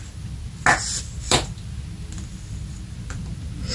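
Tarot cards being drawn from the deck and laid out: two sharp snaps about half a second apart near the start, then a faint click later.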